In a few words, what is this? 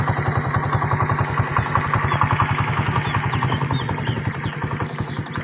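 engine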